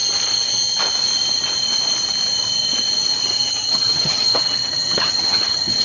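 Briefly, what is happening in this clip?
Loud, steady, high-pitched drone of cicadas in tropical forest, several shrill pitches held together without a break. A few faint crackles, footsteps on leaf litter, come through underneath.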